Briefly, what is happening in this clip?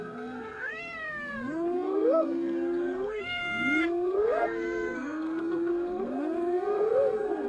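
A chorus of spotted hyenas calling over one another without a break: wavering, sliding calls.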